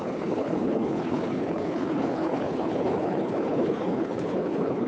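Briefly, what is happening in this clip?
Steady engine and road noise from a vehicle driving on a bumpy dirt road.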